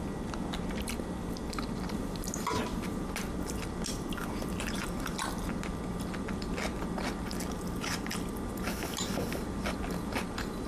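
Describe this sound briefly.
Close-miked chewing and biting of red wine marinated chicken and vegetables, with soft mouth sounds and many scattered small clicks, a couple of them sharper than the rest.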